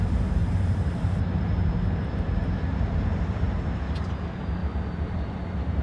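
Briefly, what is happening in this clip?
Diesel locomotives approaching at the head of a freight train, with a steady low engine rumble.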